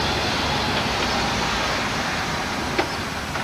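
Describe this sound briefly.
Steady engine and road noise of a car driving slowly, heard from inside the cabin.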